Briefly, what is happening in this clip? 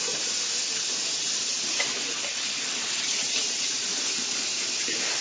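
Bathroom sink faucet running steadily into the basin while hands rinse under it and splash water onto the face.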